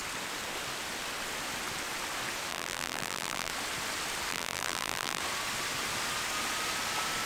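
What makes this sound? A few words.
ambient noise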